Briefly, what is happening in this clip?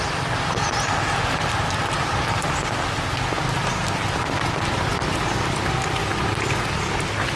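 Rain falling in the tree canopy: a steady wash of rain with irregular sharp taps of drops hitting leaves and branches.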